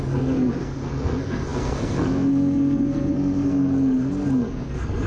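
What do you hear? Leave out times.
Sea-Doo jet ski engine running at speed.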